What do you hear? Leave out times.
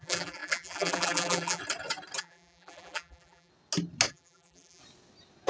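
Domestic straight-stitch sewing machine stitching in short spurts.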